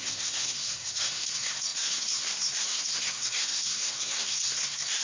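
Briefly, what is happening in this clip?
Homemade mulch-film hole-punching machine running, its mechanism clattering with rapid, irregular metallic clicks and rattles over a faint low hum from its small electric gear motor.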